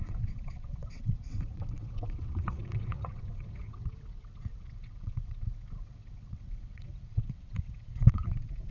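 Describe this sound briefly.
Underwater camera audio: a low, muffled rumble of moving water with several dull thumps.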